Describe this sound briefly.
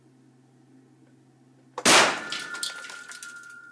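A steady low hum.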